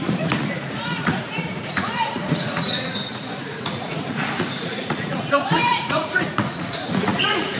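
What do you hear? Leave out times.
A basketball bouncing on a hardwood gym court during a game, with players and spectators talking and calling out in a large, echoing hall.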